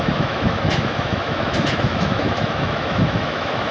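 Steady, low rumbling background noise with a few faint scratches from a marker writing on a whiteboard.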